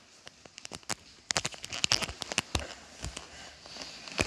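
A small dog moving about close by: a run of irregular clicks and taps, starting about half a second in and thickest near the middle and end.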